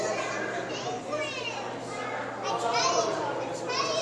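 Several children's voices chattering together, with high-pitched calls gliding up and down about a second in and again about three seconds in.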